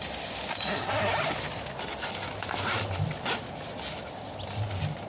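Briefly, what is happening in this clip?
Tent door zipper pulled along the door panel in short, uneven pulls, with rustling of the tent's nylon fabric.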